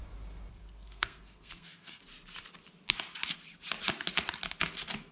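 Gloved hands handling a plastic toy knife and toy weapons, making a run of light plastic clicks and rustles. They are sparse at first and come thick and fast in the second half.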